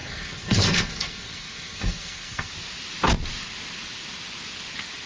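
Canvas tote bag being handled and slung onto the shoulder: a loud rustle about a second in, then two shorter rustles, the second of them near the middle, over a steady low hiss.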